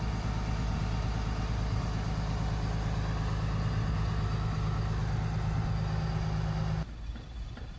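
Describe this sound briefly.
Diesel bus engines running. A touring coach pulls away and drives off, its engine note shifting.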